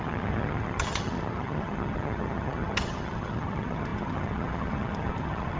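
Steady low background rumble with a faint hum, broken by a pair of sharp clicks about a second in and a single click near three seconds in.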